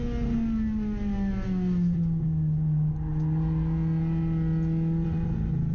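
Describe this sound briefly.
Honda Accord's H22A 2.2-litre four-cylinder engine running hard at high revs on track.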